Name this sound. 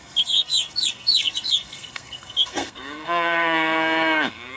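farm animals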